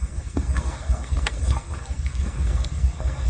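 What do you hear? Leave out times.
Wind buffeting the microphone in an uneven low rumble, with scattered small clicks and splashes of water.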